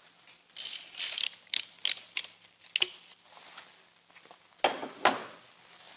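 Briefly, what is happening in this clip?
Spark plug socket and extension turned in the plug well of a VW 2.0 TSI Gen3 engine to loosen and remove the cylinder-one spark plug.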